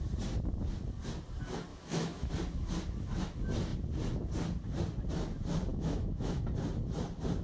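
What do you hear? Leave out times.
Steam tank engine working hard up a gradient: its exhaust chuffs in a steady, even rhythm over the rumble of the carriage wheels on the rails.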